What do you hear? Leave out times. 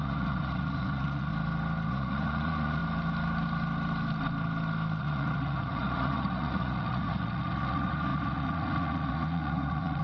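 Motorcycle engine running steadily at road speed, its pitch rising and falling gently with the throttle, under a low rush of wind on the bike-mounted camera.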